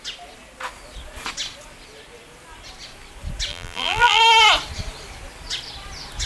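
A single wavering animal call about four seconds in, about half a second long, rising then falling in pitch.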